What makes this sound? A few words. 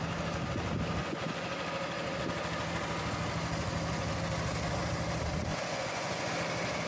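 scooter engine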